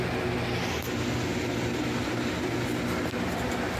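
Steady machine hum, a low drone with several held tones that does not change, with a couple of faint clicks.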